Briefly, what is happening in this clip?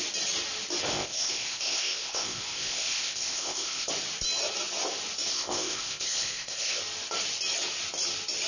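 Potatoes, green peas and spring-onion stalks sizzling in oil in a metal kadai while a steel spatula stirs and scrapes them against the pan.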